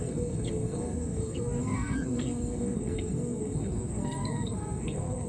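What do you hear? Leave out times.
Outdoor bird sounds: clucking like domestic fowl and short high chirps scattered throughout, over a steady background hiss.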